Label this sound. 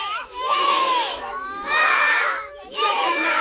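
children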